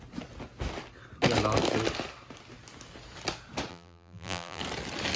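Plastic snack packets crinkling and rustling against each other and the cardboard box as they are handled and lifted out, in irregular bursts with a few sharp crackles.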